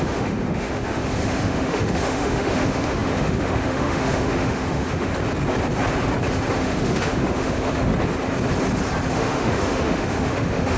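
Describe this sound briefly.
Steam locomotive 621 working hard up a steep grade, its exhaust a loud, continuous stack talk.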